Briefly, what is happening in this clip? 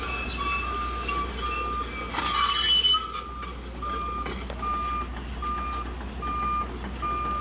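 XCMG XE215C excavator's travel alarm beeping evenly over and over as the machine tracks along, over the steady low drone of its Isuzu 6BG1 diesel engine.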